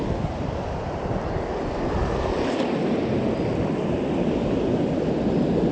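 Small waves breaking and washing through shallow water over a stony bottom, with wind buffeting the microphone.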